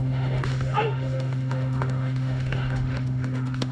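A baseball bat cracks against a pitched ball about half a second in, then players and spectators shout. A second sharp snap comes near the end. A steady low hum runs underneath.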